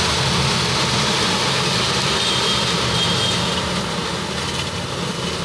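Freezer humming steadily with a low, even drone, fading a little near the end.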